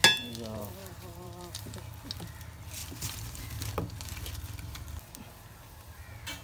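Coconut oil sizzling as urad dal vadas deep-fry in an iron wok over a wood fire, with scattered crackles from the burning fuel. Just after the start a sharp ringing clink is the loudest sound, followed by a brief wavering voice-like sound.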